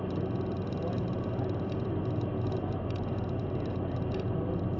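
Steady road and engine noise inside a car cruising on a motorway, with a low hum, and a fast, irregular high-pitched chatter over it.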